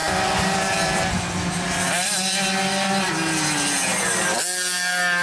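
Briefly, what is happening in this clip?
Small engines of vintage racing go-karts running on track, their pitch rising and falling as they accelerate, lift off and pass, with the sound changing abruptly a few times.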